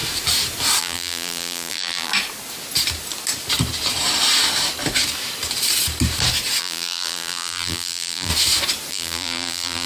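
Cardstock being folded by hand and a bone folder rubbed along the fold to crease it, with paper sliding over the mat and a few light taps.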